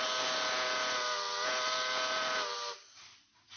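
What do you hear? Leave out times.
Steam locomotive whistle blowing.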